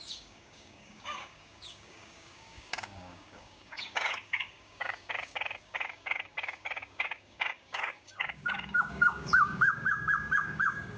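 A caged songbird giving a run of harsh, evenly spaced calls, about three a second, then a quicker string of short, higher notes near the end, with a low rumble underneath.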